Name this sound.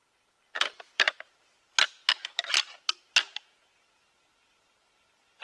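antlers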